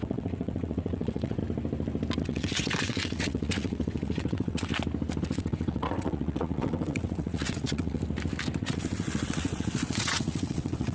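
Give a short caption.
A steady, low engine hum runs throughout.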